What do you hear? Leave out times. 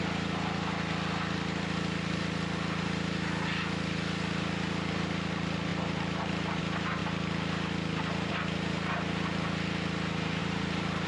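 Pressure washer running steadily, its motor and pump humming under the hiss of the water jet as it blasts the truck's wheel wells and suspension clean.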